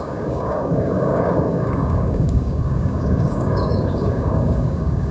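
Steady distant engine rumble outdoors, getting louder about half a second in, with a few faint high chirps over it.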